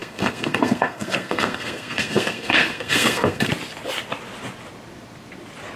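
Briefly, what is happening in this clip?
Painted cardstock cards and paper envelopes being handled.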